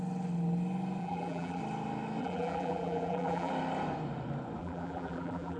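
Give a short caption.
Swapped-in 6.0-litre LQ9 V8 with a performance cam and headers in an Oldsmobile Cutlass 442, driving and accelerating.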